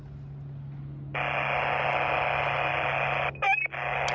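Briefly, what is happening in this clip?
Radio static hiss from a handheld CB transceiver's speaker with the squelch open.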